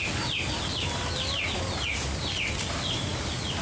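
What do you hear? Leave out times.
Chicks peeping.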